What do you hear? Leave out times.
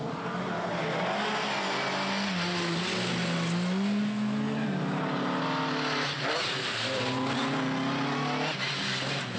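Bilcross race cars' engines revving hard and dropping over and over as the cars slide one after another through a corner.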